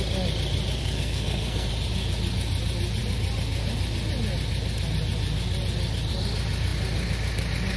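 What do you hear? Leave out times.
An engine running steadily at idle.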